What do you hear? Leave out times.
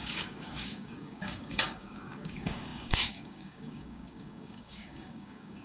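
Scissors and paper being handled on a hard, glossy table top: faint paper rustling.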